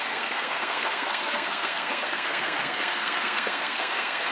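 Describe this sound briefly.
Steady rush of running water, like a stream, unchanging throughout.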